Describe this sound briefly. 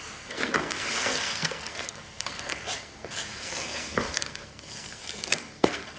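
Cardboard packaging being handled and opened by hand: irregular taps, knocks and scrapes of the box and its flaps.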